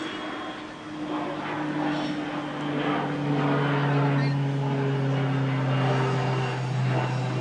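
An engine droning as it passes, a steady hum that swells to its loudest midway, sinking slightly in pitch, and eases off near the end.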